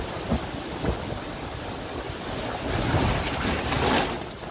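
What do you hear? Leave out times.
Derecho winds and driving rain, the gusts buffeting the phone's microphone in low rumbles.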